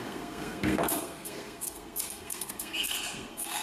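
A sharp knock about a second in, then a run of quick, light metallic clicks and snips from grooming scissors and a steel comb working through a dog's coat.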